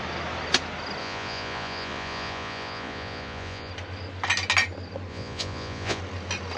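Steady rushing of a river, with an insect chirping in quick regular pulses about three times a second, a low hum that grows louder about three and a half seconds in, and a few sharp clicks.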